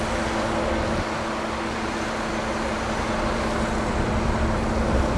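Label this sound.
crane engine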